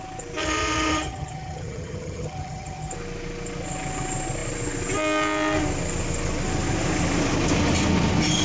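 An approaching diesel locomotive sounds its horn twice, a short blast about half a second in and a louder one about four and a half seconds in, over a level-crossing warning bell ringing in two alternating notes. The rumble and wheel clatter of the train grow until the locomotive passes close by near the end.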